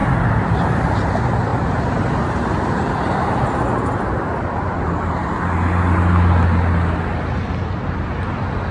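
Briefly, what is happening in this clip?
Road traffic on a busy city street: cars and other vehicles passing one after another with a low engine hum and tyre noise.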